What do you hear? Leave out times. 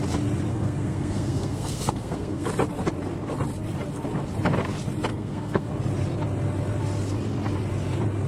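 XCMG crawler excavator's diesel engine running steadily under load while it digs and mixes heaps of crushed stone, with scattered clatter and knocks of gravel in the bucket.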